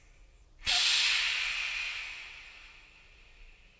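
One long breath drawn through a PowerLung breathing trainer against its adjustable resistance: a hiss that starts about a second in, loudest at its onset and fading away over about two seconds.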